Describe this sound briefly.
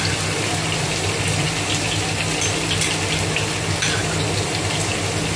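Chicken pieces frying in oil on low flame: a steady sizzling hiss with scattered small crackles and pops, over a low hum.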